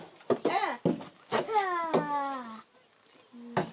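Repeated sharp thumps of a hanging cardboard box being struck, about six hits. In the middle, a child's voice gives a long, drawn-out cry that slowly falls in pitch.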